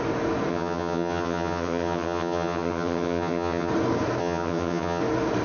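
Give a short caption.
Stir-frying in a wok.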